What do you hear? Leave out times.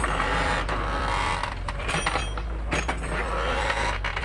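Mini excavator running steadily while its hydraulic arm digs, with frequent sharp knocks and creaks from the bucket and boom working the soil.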